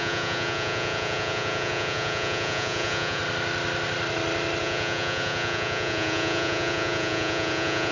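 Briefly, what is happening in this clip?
Small engine running steadily under load, powering a Jussi 400 ATV crane as it lifts and swings. Its steady tones dip and shift a little from time to time.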